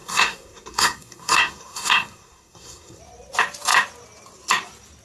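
Kitchen knife chopping a red onion on a wooden chopping board: about eight sharp knocks of the blade striking the board. Four come about half a second apart, then after a pause of about a second and a half, four more come further apart.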